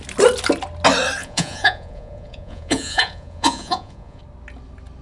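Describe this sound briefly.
A woman retching and coughing over a toilet bowl: a string of short, irregular heaves and coughs.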